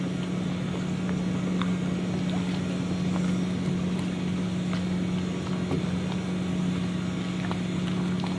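A boat motor humming steadily at one unchanging pitch, with a few faint ticks over it.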